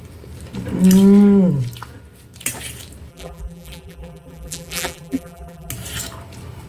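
A long hummed "mmm" about half a second in, held and then falling in pitch at its end. Then chewing, with scattered clicks and taps of a fork and knife on a metal plate.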